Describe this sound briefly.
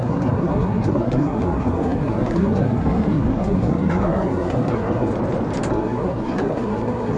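Wood logs burning in a fireplace: a steady low rumble of flames with frequent sharp crackles and pops scattered throughout.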